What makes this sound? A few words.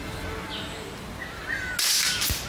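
air rifle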